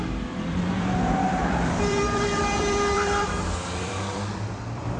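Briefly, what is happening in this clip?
Car horns honking in road traffic.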